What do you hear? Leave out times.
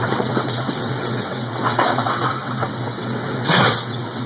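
Pit bull puppy playing with a plastic ball-in-track cat toy: scattered light plastic taps and clicks as it noses and paws at the ring.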